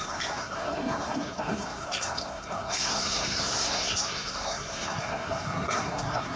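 Battered jackfruit fritters deep-frying in a wok of hot oil: a steady sizzle with scattered crackles. A few sharp clicks come from the metal utensil against the wok.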